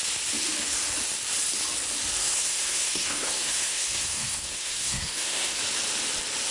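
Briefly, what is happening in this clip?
Chunks of meat sizzling hard in hot oil in a kazan over a high wood fire, searing to form a crust, while being stirred with a metal spoon.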